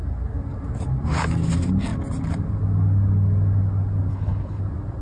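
A small cardboard chocolate box handled and turned over in the hands, with a few short rustles and taps, over a low hum that swells and holds steady in the second half.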